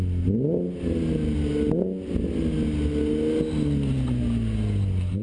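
Chevrolet Camaro V6 through an ARK Performance DT-S aftermarket exhaust, revved in quick throttle blips. Three times the pitch jumps up and then slides slowly back down toward idle.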